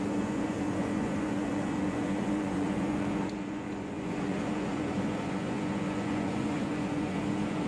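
Univac industrial vacuum loader truck running its vacuum system: a loud, steady mechanical drone with a constant hum through it.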